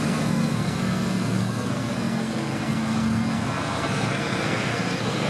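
Road traffic: a motor vehicle's low, steady engine hum under a constant hiss, the hum fading away over the last couple of seconds.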